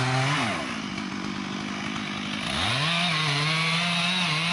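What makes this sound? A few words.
chainsaw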